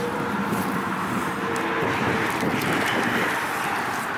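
Steady rushing outdoor background noise, with a few faint scrapes of a hand digging tool in wet clay soil.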